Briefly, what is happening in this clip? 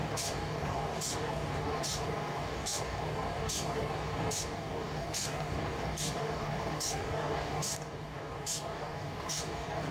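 Diesel engine of a rail work vehicle running steadily.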